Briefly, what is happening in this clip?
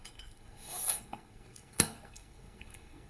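Metal spoon clinking against a small ceramic bowl while eating.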